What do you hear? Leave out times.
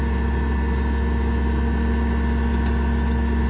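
Leach Sanicruiser rear-loader garbage truck's engine held at steady raised revs, driving the hydraulics while a dumpster is emptied and packed.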